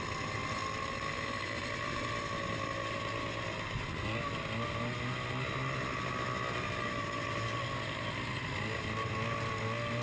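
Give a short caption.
Snowmobile engine running steadily on the move, heard from the machine itself.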